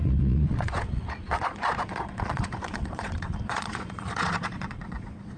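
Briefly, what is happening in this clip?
Panasonic portable CD player being handled: a series of sharp plastic clicks and short rattles as its lid is unlatched and flipped open.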